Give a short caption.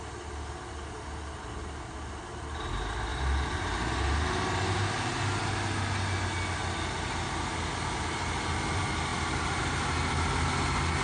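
Class 150 Sprinter diesel multiple unit's underfloor Cummins diesel engines idling steadily at the platform.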